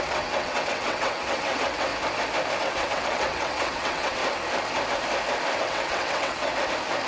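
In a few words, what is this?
blender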